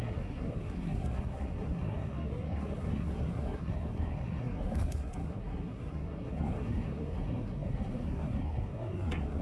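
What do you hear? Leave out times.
Steady low rumble of a car driving at road speed, engine and tyre noise heard from inside the cabin.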